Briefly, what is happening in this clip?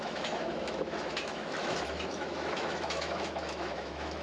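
Off-road recovery truck driving slowly over a rocky trail: a steady engine and drivetrain drone with rattles and sharp knocks from the truck and its recovery gear.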